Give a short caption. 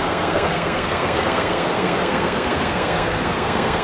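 Steady rushing noise, even and unbroken, with no pitch or rhythm, like water running or pink noise: the masking sound of a subliminal track.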